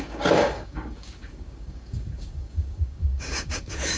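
Cardboard box and packaging rustling and scraping as a light bulb is unpacked by hand, with a short scrape about half a second in, then faint handling noises and small clicks.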